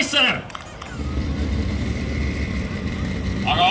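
A voice briefly, then from about a second in a steady low rumble of drag cars idling in the staging lanes at the start line, with a voice again near the end.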